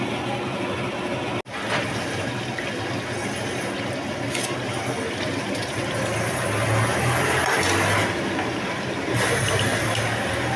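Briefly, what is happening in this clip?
Steady sizzle of spices and paneer frying in oil in a non-stick pan.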